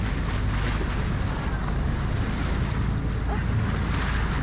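Sea water rushing and splashing along a sailboat's hull as it rolls through swell, with wind buffeting the microphone. The splashing swells up about four seconds in.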